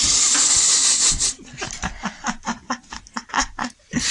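A person laughing: a loud breathy burst, then a run of short rapid laughs, and another breathy burst near the end.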